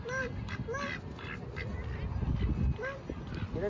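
Domestic ducks quacking: about four short quacks spread across a few seconds, with a low rumble on the microphone about two and a half seconds in.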